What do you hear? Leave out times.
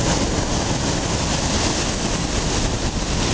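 Rough storm sea breaking and washing up a sandy beach, a loud, steady rush of surf with wind noise on the microphone.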